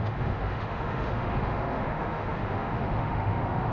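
Steady low rumble of car engine and road noise heard from inside a moving car's cabin.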